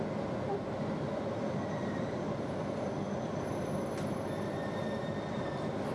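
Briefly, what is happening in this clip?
Joban Line electric train heard from inside the carriage, running with a steady rumble of wheels and motors.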